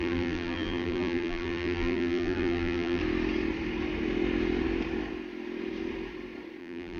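Steady motor-like hum with a low rumble underneath; the rumble fades about five and a half seconds in while the hum carries on.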